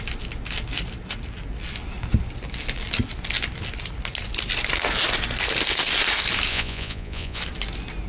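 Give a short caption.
Plastic trading-card pack wrappers crinkling, with cards being handled and shuffled.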